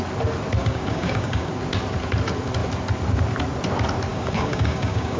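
Typing on a computer keyboard: irregular, quick, light key clicks as a line of code is entered.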